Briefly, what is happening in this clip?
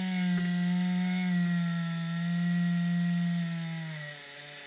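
Two-stroke chainsaw engine.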